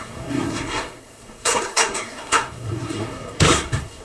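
Boiled sheep head's meat being torn off by hand on a ceramic plate: soft, faint tearing with a few light knocks, a sharper knock about three and a half seconds in.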